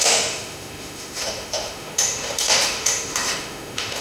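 A handful of short, sharp clicks and snaps, irregularly spaced about half a second apart, from hands working a plastic Nerf Strongarm blaster and a pair of scissors.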